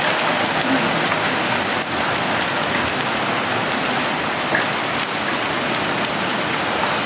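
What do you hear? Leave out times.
Heavy wind-driven rain in a severe thunderstorm with 80–100 mph winds: a loud, steady rush of rain and wind.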